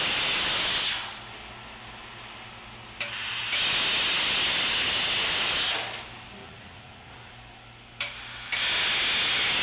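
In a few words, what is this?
laser cutter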